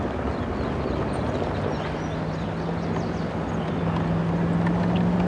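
Classic Range Rover driving along a dirt road: steady engine hum with tyre and road noise. The engine note rises slightly in pitch in the second half, and a few faint high chirps sound over it.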